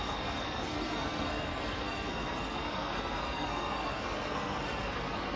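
FS ALe 642 electric railcar standing at the platform, giving out a steady loud hum and fan noise with a thin, steady high whine over it.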